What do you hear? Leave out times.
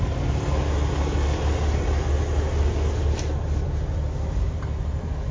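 Diesel engine of a Freightliner Cascadia semi truck idling steadily in neutral, heard from inside the cab as a continuous low rumble.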